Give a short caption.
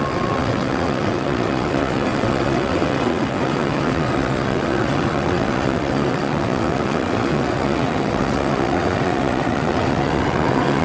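Loram rail grinder train running along the track: a loud, steady mechanical noise from its machinery and its wheels on the rail, with a steady low hum running through it.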